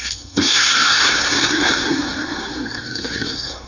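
Liquid herbal leaf decoction poured and splashing in metal vessels: a short click, then a pour starting about half a second in that is loudest at first and fades away over about three seconds.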